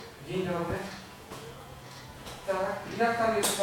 Poznan, Winiary district, apartament building at Bonin str - dentists waiting room
sounds of dentist's tools. conversation with the patient and with another patient over the phone. dental technician coming late. stream of popular radios station. in the waiting room, a bored little girl sigh and singing under her breath.